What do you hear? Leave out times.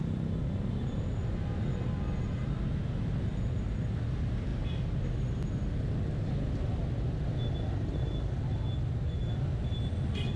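Steady, dense city street traffic, mostly motor scooter and car engines.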